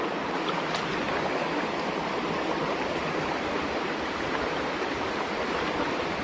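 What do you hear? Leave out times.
A small rocky stream running steadily over stones in a shallow riffle, a tributary of the West Branch Delaware.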